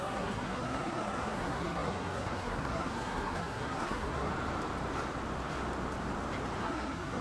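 Steady running noise heard inside a City Elephant double-deck electric train: an even rumble with a low hum beneath, with no change in level.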